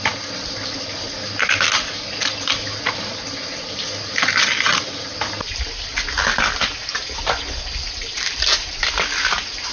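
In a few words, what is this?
bamboo shoot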